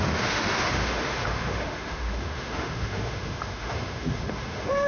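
Two people jumping together feet-first into the sea: a loud splash as they hit the water, fading over about a second into a steady wash of water noise as they swim.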